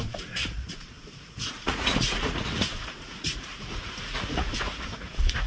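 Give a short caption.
Handling noise: scattered sharp clicks and light knocks with rustling, from objects being fumbled with and a hand-held camera being moved about.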